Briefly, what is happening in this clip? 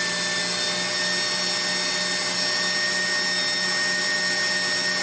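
KitchenAid stand mixer motor starting up.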